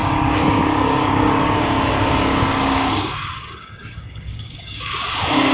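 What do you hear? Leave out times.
Computerized single-needle quilting machine running as it stitches: a steady mechanical whine with a few held tones.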